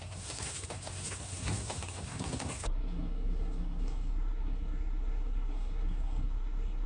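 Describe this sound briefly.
Jeep Gladiator and small trailer rolling over fallen branches and dry leaf litter: twigs crackling and snapping under the tyres over the low, steady running of the diesel engine.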